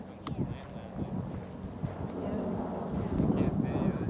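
Wind buffeting the microphone in irregular low rumbles, with people's voices in the background.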